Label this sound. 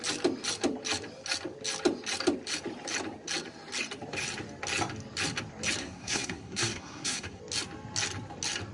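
ratchet wrench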